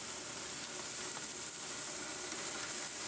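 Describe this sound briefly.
Vegetables sizzling in a perforated metal grill wok over a barbecue fire as they are stirred with metal tongs, a steady frying hiss. A few sharp clicks of the tongs against the pan.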